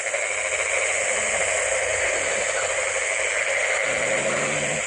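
Steady chorus of insects and frogs calling at night, heard as a dense, fine-trilling hiss. About four seconds in, a faint low hum sounds briefly.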